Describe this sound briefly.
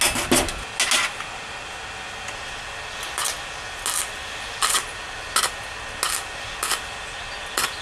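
Square steel tube pieces handled on a steel workbench.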